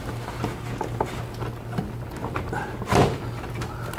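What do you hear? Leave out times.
HoverGlide backpack's gliding frame being forced by hand back onto its track wheels against the bungee cord's pull: faint rubbing and handling noise.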